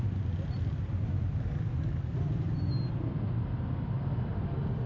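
Busy street traffic: a steady low drone of motorcycle and rickshaw engines under the general noise of a crowded market street.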